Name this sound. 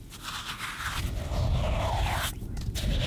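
digging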